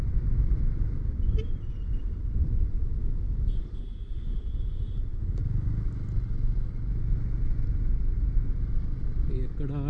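Triumph Speed 400 motorcycle's single-cylinder engine running at road speed, buried in a loud, steady wind rumble on the on-bike microphone. A brief high-pitched tone sounds about three and a half seconds in.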